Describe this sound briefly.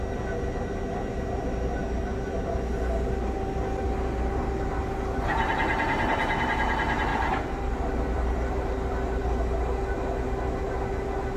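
Kingston LC38X160 CNC lathe running under its program, with a steady machine hum and fixed whines from its drives.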